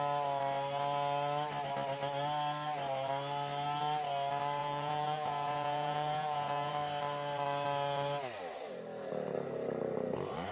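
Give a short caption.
Stihl chainsaw running at high revs, cutting coconut wood.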